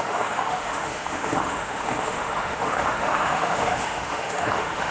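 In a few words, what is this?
running water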